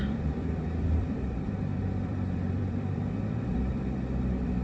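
Suzuki Jimny engine free-revved in neutral and held at a low, steady speed of about 2000 rpm, a low drone heard from inside the cabin.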